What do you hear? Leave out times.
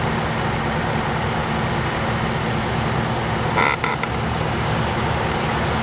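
Idling diesel engines of parked fire engines, a steady low drone.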